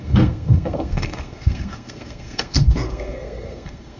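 Basketball trading cards being handled and shuffled: a few soft slides and flicks of card stock, with a louder thump a little under three seconds in.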